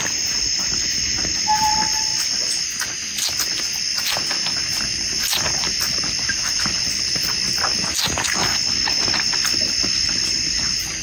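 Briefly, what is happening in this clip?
Steady high chirring of insects, with a few sharp clicks now and then.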